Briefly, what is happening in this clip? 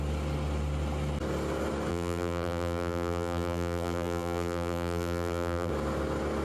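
Bandit 1590 wood chipper's engine running at a steady speed, an even drone.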